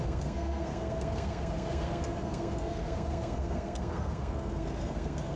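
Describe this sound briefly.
Wind buffeting the microphone and road rumble while riding a bicycle down a paved lane, with scattered light clicks and rattles.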